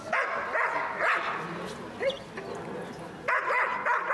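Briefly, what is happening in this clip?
Large black working dog barking hard and repeatedly at a protection helper while held back on the leash.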